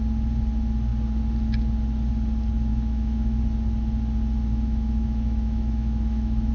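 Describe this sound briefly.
A steady low electrical or mechanical hum with a few constant tones, unchanging throughout, with two or three faint ticks.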